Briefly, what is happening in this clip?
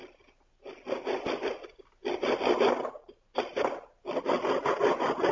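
A blade scraping and cutting into a wooden stick in repeated strokes. A few short faint strokes come first.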